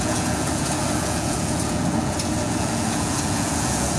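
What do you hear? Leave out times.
Wheat thresher and the engine driving it running steadily while cut wheat is fed in, a constant, dense mechanical noise with a low engine hum underneath.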